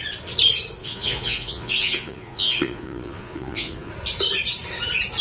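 A flock of budgerigars chattering, with many short, high chirps and squawks overlapping in an irregular stream.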